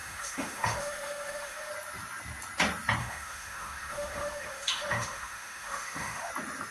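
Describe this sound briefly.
Breaded chicken cutlets frying in a pot of hot oil with a steady sizzle, under scattered clinks and knocks of tongs against a bowl and plate.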